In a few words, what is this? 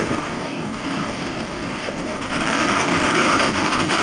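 train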